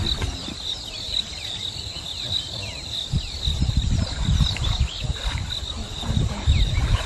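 Steady high-pitched insect chirping with a quick, regular pulse, over irregular low rumbles.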